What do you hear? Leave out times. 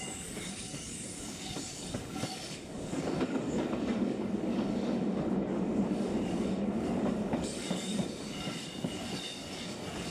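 Passenger train running on the rails, heard from an open carriage window.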